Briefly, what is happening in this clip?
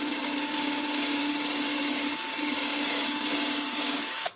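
Electric drill boring drainage holes through the bottom of a thin plastic flower pot.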